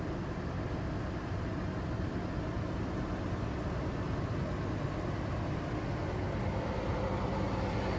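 Cummins ISB inline-six diesel engine of an International 4300 dump truck idling steadily, heard from inside the cab.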